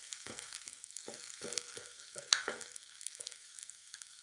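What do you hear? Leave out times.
Sliced garlic sizzling in a little oil on a hot non-stick hot plate: a steady light hiss, broken by frequent short clicks and scrapes of two spatulas pushing and turning the slices.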